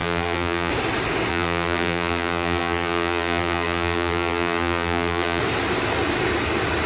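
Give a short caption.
Steady, loud engine and air noise of an aircraft heard from on board, unbroken as it flies past the cliffs and comes down towards the runway.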